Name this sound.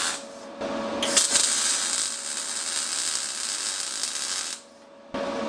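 welder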